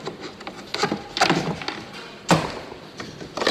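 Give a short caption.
Wooden knocks and clatter from a wooden beehive frame assembly jig as its spring and keeper boards are taken off to free ten assembled frames. The knocks come singly at uneven gaps.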